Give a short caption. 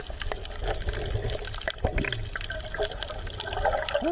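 Water sloshing and bubbling around a camera held underwater, heard muffled.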